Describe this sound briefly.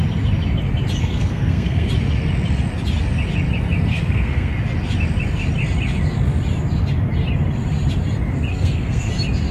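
Outdoor ambience: a steady low rumble with small birds chirping in short, quickly repeated trills through most of the stretch, and a few faint clicks.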